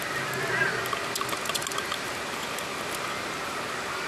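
A few faint, light clicks and ticks, clustered about one to two seconds in, as small brass photo-etch parts are handled and set down by hand.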